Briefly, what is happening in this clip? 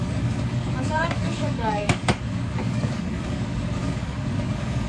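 Wooden spatula stirring and tossing green beans in a frying pan, with occasional knocks of the spatula against the pan.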